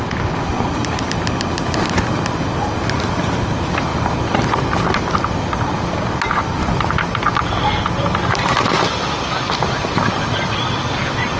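Low steady hum with scattered faint clicks and knocks from a phone and camera being handled while a call is placed; one sharp click stands out about six and a half seconds in.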